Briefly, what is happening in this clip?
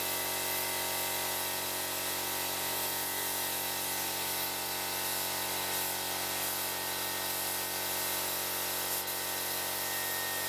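Compressor-fed paint spray gun hissing steadily as it sprays white paint, over the steady hum of the air compressor running.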